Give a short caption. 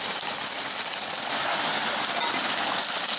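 Sausages sizzling in a frying pan over a canister stove's burner, a steady hiss.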